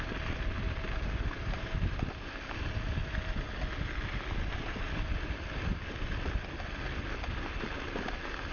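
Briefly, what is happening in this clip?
Riding noise from an Emove Roadrunner electric off-road bike under way: wind buffeting the microphone and a steady hiss of tyres, with a faint thin motor whine at times.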